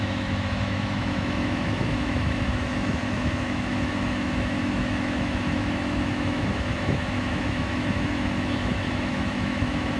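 A steady mechanical hum with a low drone and several constant tones, unchanging throughout.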